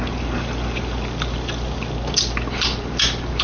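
Wet mouth sounds of someone tasting a sip of tequila: about five short lip-and-tongue smacks in the second half, after a quiet start.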